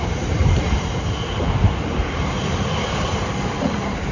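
Elizabeth Line Class 345 electric train moving slowly along the platform: a low rumble with a faint high whine over it.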